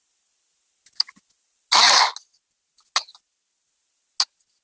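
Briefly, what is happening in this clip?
Hand tools being picked up and handled on a workbench: two short scraping, rustling bursts and a few sharp separate clicks, with silence between them.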